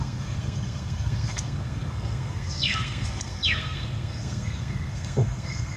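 Animal calls: two sharp, high calls that fall steeply in pitch, about a second apart, and a third near the end, over faint high chirping.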